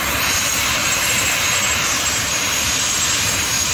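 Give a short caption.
Drag racing cars' engines running loud and steady at the starting line.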